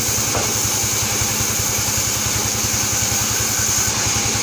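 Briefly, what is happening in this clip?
Sawmill band saw running steadily: a constant machine drone with a high, even whine over it.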